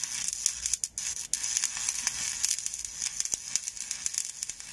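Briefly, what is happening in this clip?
Stick (shielded metal arc) welding on a steel pipe joint.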